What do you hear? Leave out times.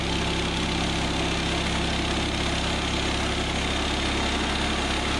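Woodland Mills HM126 portable bandsaw mill sawing a pine log: the mill's engine runs steadily under load while the band blade cuts through the wood with a dense, steady hiss.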